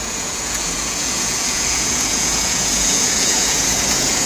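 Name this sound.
model tram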